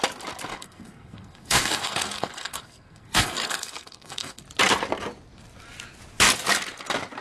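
Sledgehammer blows smashing an old plastic Ringgrip RSFH3 fan heater. Four heavy strikes come about a second and a half apart, each followed by a clatter of cracking plastic and loose pieces.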